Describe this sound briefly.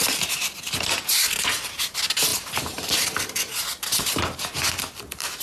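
Paper rustling and crinkling as packaging inserts and a small instruction booklet are handled and leafed through, in irregular bursts with a few short silent gaps.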